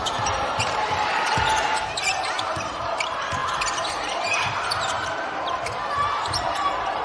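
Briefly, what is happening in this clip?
Live basketball game sound in an arena: the ball bouncing on the hardwood court amid voices and crowd noise.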